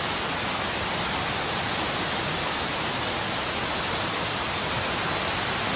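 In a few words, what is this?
wind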